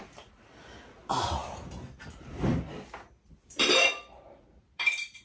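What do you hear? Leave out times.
Cutlery and dishes being handled and set down: a string of irregular clinks, knocks and rustles.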